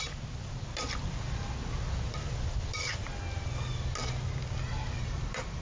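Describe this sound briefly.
A metal spatula stirring pork and green tomato slices in a metal wok, giving about nine sharp, irregularly spaced clinks and scrapes against the pan over a sizzle from the frying food.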